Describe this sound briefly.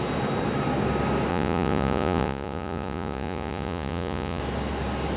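Cabin drone of an ATR 72-200's twin Pratt & Whitney PW124B turboprops and propellers in descent: a steady hum with a few steady tones above it. It shifts a little in level a few times.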